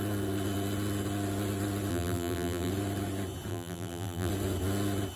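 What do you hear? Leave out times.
Homemade propane-fuelled pulsejet engine running with a steady, loud low buzz while an electric air pump blows into its intake.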